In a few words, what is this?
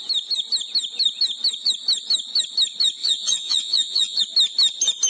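bird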